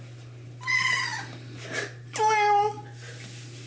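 Grey tabby cat meowing twice: a short, higher meow that falls in pitch about a second in, then a louder, longer, lower meow a little past the two-second mark.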